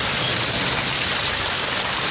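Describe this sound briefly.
Koi pond waterfall running: water from a 15,000 litre-per-hour pump spills down a cascade about 5.3 m long, making a steady, even rush of falling and splashing water.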